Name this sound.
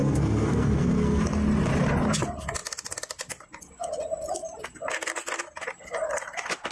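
multimeter handling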